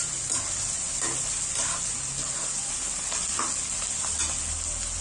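Sliced onions sizzling in hot oil in a metal karahi, stirred with a metal spatula that scrapes and clicks against the pan about once a second; the onions are being fried until just soft. The sizzle cuts off suddenly near the end.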